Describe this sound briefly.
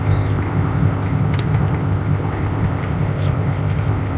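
A steady low hum with a rumbling haze beneath it, unchanging throughout, with a couple of faint light clicks.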